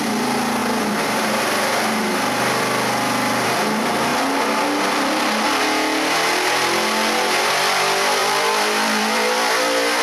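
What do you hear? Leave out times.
598-cubic-inch big-block Ford drag-race engine with a solid roller camshaft and 14.5:1 compression, making a full-throttle pull on an engine dyno.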